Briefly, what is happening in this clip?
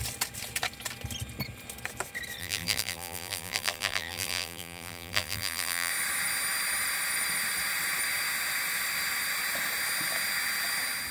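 Clattering and scraping of broken demolition debris being gathered off the floor.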